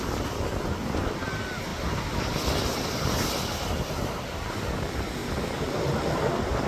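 Distant jet noise from the Red Arrows' BAE Hawk jets flying past in formation: a steady, even rumble, mixed with wind on the microphone.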